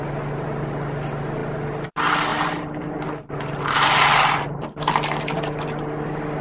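Small herbal pills tipped from a torn paper sachet into the mouth: two brief rustling, pouring bursts, the second louder, about two and four seconds in. Under them runs a steady low hum.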